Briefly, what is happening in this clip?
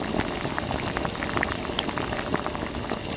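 Beef-bone broth with rice cakes at a rolling boil in a pot, bubbling steadily with many small pops.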